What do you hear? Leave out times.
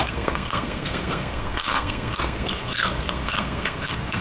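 Crunchy snack chips being eaten close to the microphone.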